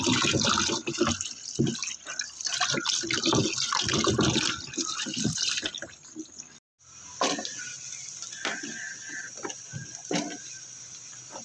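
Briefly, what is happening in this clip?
Tap water running and splashing into a plastic bowl as beans are washed by hand, with knocks and rustling.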